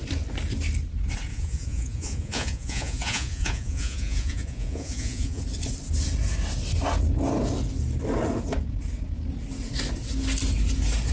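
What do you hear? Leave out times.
Origami paper being folded and pressed flat by hand: soft, irregular rustles and crisp creasing crackles as the sheet is worked against a paper surface.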